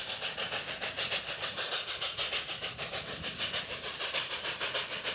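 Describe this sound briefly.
Two narrow-gauge 2-8-2 Mikado steam locomotives, K-37 no. 497 and K-36 no. 484, double-heading a passenger train, their exhausts chuffing fast and hard over rail clatter.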